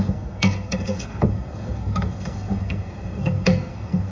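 Wooden spatula stirring a ground beef and spring onion filling in a stainless steel pot, scraping and knocking against the pot's sides in irregular clicks, the loudest about half a second in and near three and a half seconds in, over a low steady hum.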